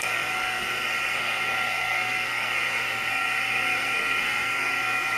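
Powered tube bender running steadily with an even, high-pitched motor whine as it slowly bends 5/8-inch square steel tube.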